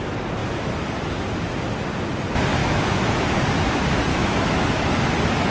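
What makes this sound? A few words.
waterfall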